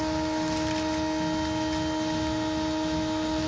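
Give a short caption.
A steady hum made of several fixed tones over a low rumble.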